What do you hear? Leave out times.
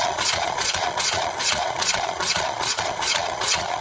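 Small battery-powered electric motor and gearing of a motorized breech mechanism running with a steady rattle of fast, even ticks.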